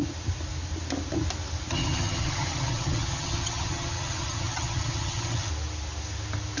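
A few light knocks and taps from handling against a plywood trailer wall, over a steady low hum that swells in the middle.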